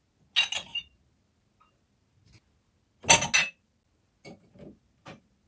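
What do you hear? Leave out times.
Glassware clinking against the wire rack of a dishwasher and against other glasses as glasses and a glass bowl are lifted out of the upper rack. A few separate clinks.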